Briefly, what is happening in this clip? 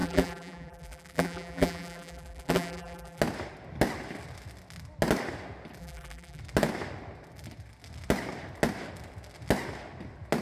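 Fireworks display: aerial shells bursting in a long series of sharp bangs, each with a short echoing tail.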